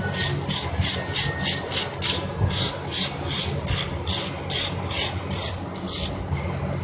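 Hand ratchet wrench being swung back and forth on a fastener, giving a short burst of pawl clicks on each return stroke, about three strokes a second, until it stops about six seconds in.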